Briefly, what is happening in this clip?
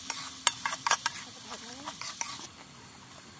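Steel cookware clinking and scraping as a pan and its lid are handled over a wood campfire.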